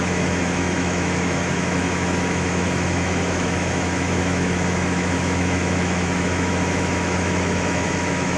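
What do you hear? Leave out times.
Steady electrical hum and drone of powered machine-shop equipment.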